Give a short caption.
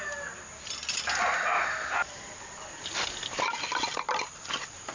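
Roosters crowing, with a couple of longer calls late on, over a busy run of clicks and knocks.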